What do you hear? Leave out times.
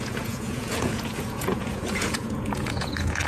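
Cats chewing and crunching their food.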